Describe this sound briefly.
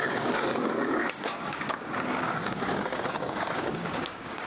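Skateboard rolling over paving tiles, with several sharp clacks of the board striking the pavement during trick attempts.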